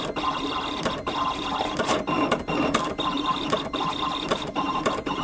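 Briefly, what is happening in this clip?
Siser Juliet vinyl cutting machine running as it cuts a stencil: a steady motor whir that changes as the carriage moves, with frequent small clicks throughout.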